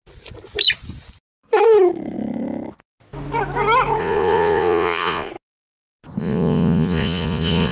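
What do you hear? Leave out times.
Cheetah calling.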